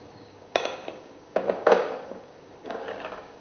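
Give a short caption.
Hard plastic cones and drawers of a Trixie Move2Win dog puzzle board clacking and knocking as they are set down, pulled open and slid out: a string of separate knocks.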